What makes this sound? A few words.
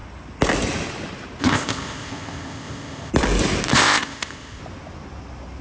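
fireworks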